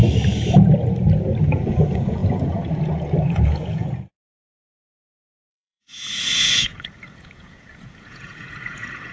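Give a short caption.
Scuba breathing recorded underwater.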